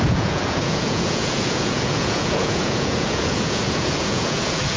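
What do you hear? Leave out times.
Category 4 hurricane wind and heavy, wind-driven rain, a loud, steady rush of noise with the wind buffeting the microphone.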